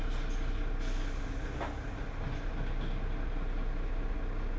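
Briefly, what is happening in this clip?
Mercedes-Benz Citaro city bus's engine running steadily at a standstill, with a few short clicks.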